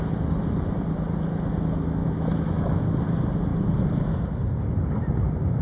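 Engine of a small harbour passenger ferry running steadily as it passes, a low hum that fades about four seconds in, with wind buffeting the microphone.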